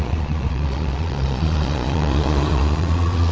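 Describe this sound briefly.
Road traffic pulling away.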